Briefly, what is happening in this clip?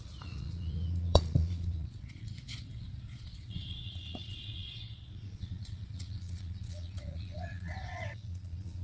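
Cauliflower florets being cut from the head with a knife and dropped into an empty metal pan.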